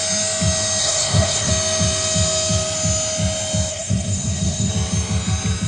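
Tarot 450 Pro electric RC helicopter in flight: a steady high whine from its brushless motor and drive, over a rapid low pulsing from the rotor. It gets a little quieter about three and a half seconds in.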